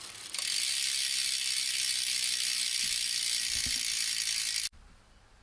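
Rear hub's freehub ratcheting in a steady buzz as the bike's rear wheel spins on a work stand. It starts suddenly just under half a second in and cuts off abruptly about four and a half seconds in.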